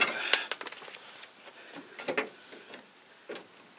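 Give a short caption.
Metal clicks and knocks from bolting a chrome rear bumper to its bracket from underneath by hand and with a ratchet. Single knocks are scattered through.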